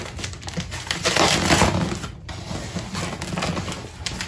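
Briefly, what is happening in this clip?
Unboxing a corrugated cardboard shipping box: scissors slitting packing tape, the tape tearing and peeling off, and cardboard flaps crinkling, scraping and knocking as the box is opened and a shoebox is pulled out. Irregular rustles and sharp clicks, louder in a few bursts.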